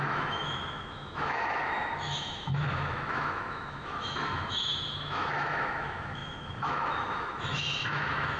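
Squash rally: the ball cracking off rackets and the court walls about once a second, each hit echoing in the enclosed court, with sports shoes squeaking and thudding on the wooden floor between shots.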